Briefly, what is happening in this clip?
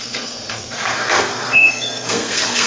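Washing up at a stainless steel sink: dishes and a pan clinking and knocking.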